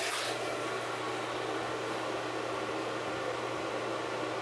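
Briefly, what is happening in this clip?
Water splashing in a bathroom over a steady hiss of running water.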